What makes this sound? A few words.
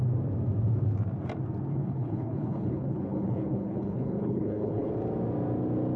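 car engine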